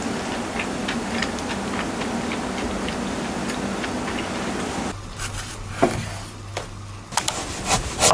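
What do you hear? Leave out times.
Kitchen knife chopping a carrot on a wooden cutting board.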